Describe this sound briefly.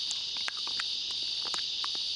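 Steady, high-pitched chirring of insects, with scattered faint clicks over it.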